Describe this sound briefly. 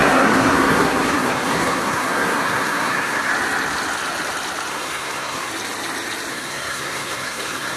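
Fast river water flowing over rocks, a steady rush.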